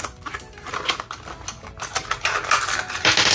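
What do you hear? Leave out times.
Plastic packaging handled and opened with scattered clicks.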